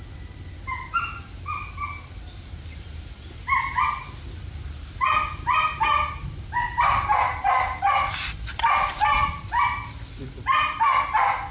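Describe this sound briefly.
Small dog giving short high-pitched yelps in quick runs while it is held down and its ticks are picked off.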